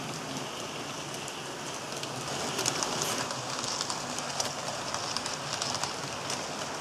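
HO-scale model passenger train, an EMD E8 model pulling passenger cars, rolling along the track: a steady rushing wheel noise over a low hum, with rapid fine clicking of wheels over rail joints from about two seconds in as the cars pass close by, and one sharper click near the end.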